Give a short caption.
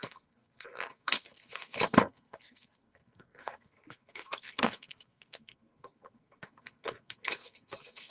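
Foil-wrapped trading card packs crinkling and rustling in irregular bursts as they are handled and stacked, with a few sharper taps as packs are set down on the pile.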